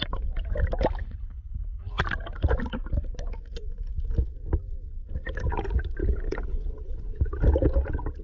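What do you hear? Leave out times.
Water sloshing and gurgling around a small boat, over a steady low rumble, with scattered knocks and indistinct voices now and then.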